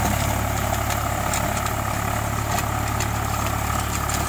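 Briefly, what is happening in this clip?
Eicher 485 tractor's three-cylinder diesel engine running steadily under load while it pulls a rotavator through wet paddy soil.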